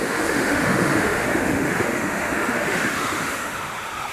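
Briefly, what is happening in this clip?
Ocean surf.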